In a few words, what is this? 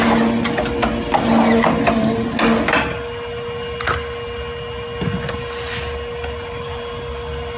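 pad printer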